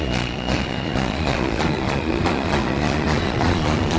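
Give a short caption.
R160 subway train pulling out.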